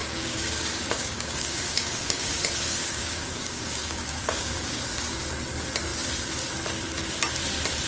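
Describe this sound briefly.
Chopped vegetables and chicken sizzling in a nonstick frying pan while a wooden spatula stirs and scrapes them, with light taps of the spatula on the pan.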